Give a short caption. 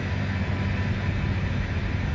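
Mercedes-Benz OM936LA six-cylinder diesel engine of an articulated bus running steadily at cruising speed with a deep drone. It is heard from inside the passenger cabin through an open rear floor hatch, with a faint steady whine above it.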